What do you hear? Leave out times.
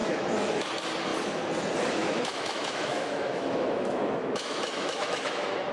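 Airsoft pistol firing in quick strings, sharp clacks and knocks of the shots and the BBs striking the targets, during a practical shooting stage.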